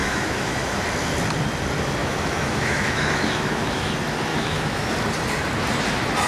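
Steady jet roar of a Boeing 787's two engines as it climbs out after takeoff, blended with city traffic noise.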